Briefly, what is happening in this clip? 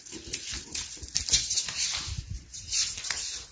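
French bulldog handling and chewing a wooden ruler: irregular clicks, knocks and scraping.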